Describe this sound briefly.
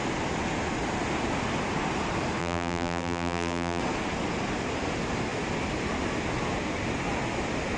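Continuous rushing of a river in flood after a cloudburst, an even noise with no breaks.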